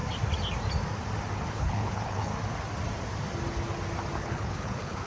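Steady low background rumble, like distant city traffic, with a few faint, short high bird chirps about half a second in.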